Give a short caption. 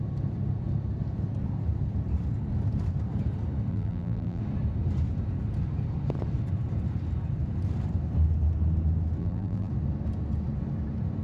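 Intercity coach bus cruising on an expressway, heard inside the passenger cabin: a steady low drone of engine and road rumble.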